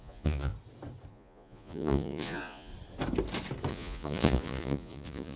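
Irregular clicks and knocks of a washing-machine pressure switch being handled and plugged in.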